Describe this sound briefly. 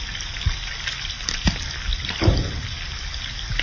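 Bacon frying on a hot flat-top gas griddle: a steady sizzle of spitting grease.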